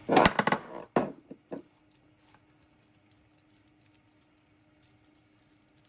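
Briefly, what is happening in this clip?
Scattered knocks and clinks against a baking dish as gloved hands rub marinade over whole fish.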